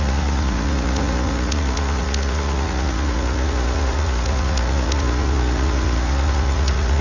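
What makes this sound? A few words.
electrical hum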